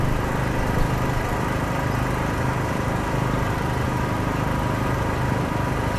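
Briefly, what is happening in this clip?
Street road works: an engine idling with a steady hum.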